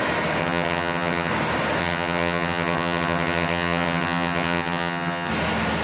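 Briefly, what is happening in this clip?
Ship's engine room machinery running: a loud, steady drone with a constant low hum, unchanging throughout.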